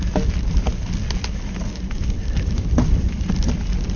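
Mountain bike rolling fast down a dirt singletrack: knobby tyres crunching over dirt and twigs, with scattered clicks and rattles from the bike, and a couple of sharper knocks over rough ground. A steady low rumble of riding noise and wind runs underneath.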